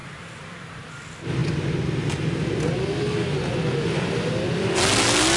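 Superbike motorcycle engines running, with a low rumble and a slowly wavering engine note, coming in under one and a half seconds in; about four and a half seconds in it turns suddenly much louder with a rushing noise.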